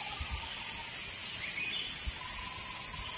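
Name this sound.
cicada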